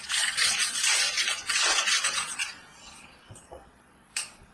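Foil trading-card pack wrapper crinkling as it is torn open, with a rapid crackle of plastic for about two seconds. A single sharp click follows near the end.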